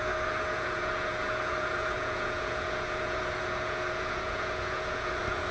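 Ender 2 Pro 3D printer just powered on, its small cooling fan spinning: a steady hum with faint whining tones.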